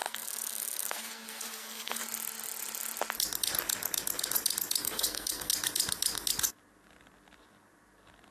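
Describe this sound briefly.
Quick, rhythmic scratchy rubbing strokes of a dog's canine tooth being hand-polished against an abrasive pad.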